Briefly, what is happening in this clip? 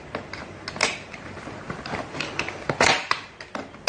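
Hands working at a hard-shell suitcase wrapped in plastic film: irregular clicks, knocks and taps against the shell.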